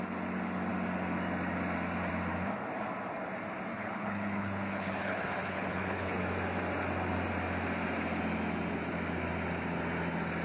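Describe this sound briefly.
Heavy diesel log truck engines pulling loaded trailers.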